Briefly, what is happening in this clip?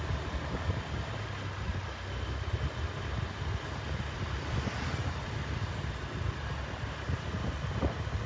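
Wind buffeting the microphone on a moving motor scooter, with the scooter's small engine running underneath as it rides steadily along a street.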